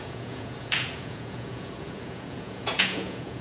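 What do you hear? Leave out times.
Snooker balls clicking.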